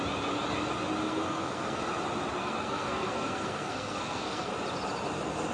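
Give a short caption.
Class 444 Desiro electric multiple unit running slowly into the platform, its traction equipment giving a steady electric whine over the running noise.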